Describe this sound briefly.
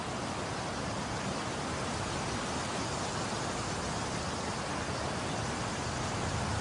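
Strong wind blowing, a steady rushing noise with low gusts buffeting the microphone.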